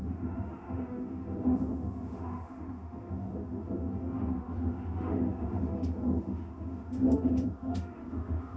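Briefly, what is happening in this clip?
Harrier jump jet's Rolls-Royce Pegasus turbofan heard in flight overhead.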